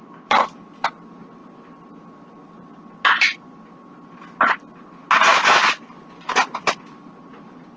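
A series of short clicks and scrapes from a plastic butter tub and kitchen utensils being handled at the stove, with one longer scrape a little after five seconds in.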